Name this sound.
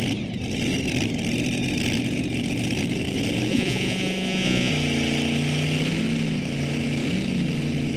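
tractor engine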